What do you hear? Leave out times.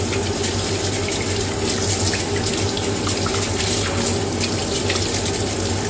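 Kitchen tap running steadily into a stainless-steel sink, the stream splashing over lettuce leaves as they are rinsed one at a time and dropped into a bowl of water. A steady low hum runs underneath.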